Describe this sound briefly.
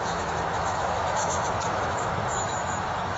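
Small birds giving short, very high chirps in quick clusters, with a few little falling notes, over a steady background hiss.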